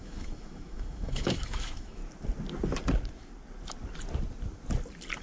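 Kayak paddle strokes in seawater, a splash every second or two over low water and hull noise.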